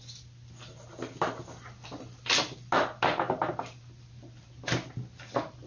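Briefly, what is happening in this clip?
Gloved hands working cables and a plastic junction box on the back of a solar panel: scattered clicks, taps and knocks.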